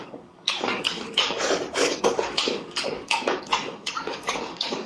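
Close-miked eating sounds of a man chewing and sucking meat off a boiled chicken wing: a quick run of smacking and sucking noises, several a second, after a short lull near the start.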